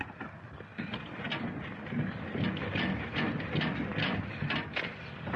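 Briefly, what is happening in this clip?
Sharp knocks, taps and clattering from hammering at a car's built-in phonograph, in the crackly sound of an early-1930s film soundtrack, over a low steady rumble.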